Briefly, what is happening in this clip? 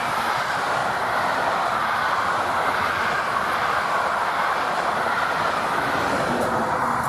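Locomotive-hauled train of older passenger coaches passing close by.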